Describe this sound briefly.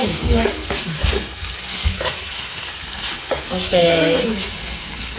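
Noodles sizzling on a hot electric griddle while two spatulas stir, toss and scrape them across the plate.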